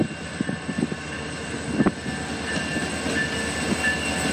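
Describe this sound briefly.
Two EMD SD40-2 diesel locomotives, each powered by a turbocharged 16-cylinder EMD 645 engine, approach and pass at close range. The sound grows steadily louder.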